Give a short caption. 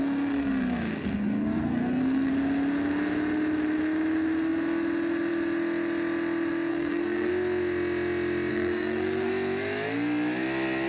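Modified four-wheel-drive pickup truck's engine at full throttle pulling a weight-transfer sled.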